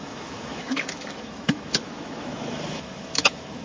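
Steady hum inside a car cabin, with a few light clicks and knocks as a plastic shaker bottle is handled.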